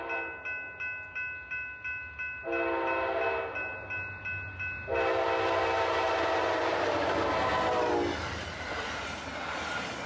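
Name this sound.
train horn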